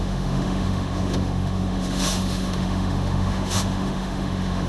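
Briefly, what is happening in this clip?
A boat's outboard motor running steadily, with water rushing past the hull and a few brief hissing splashes now and then.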